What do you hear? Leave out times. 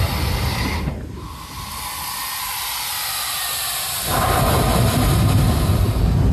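Blowhole in coastal lava rock hissing as air and sea spray rush out of it, over the wash of surf.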